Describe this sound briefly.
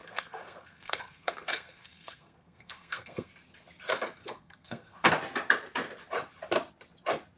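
A cardboard trading-card hobby box being opened and its foil-wrapped packs handled: irregular tearing, crinkling and rustling with sharp crackles and short pauses between them.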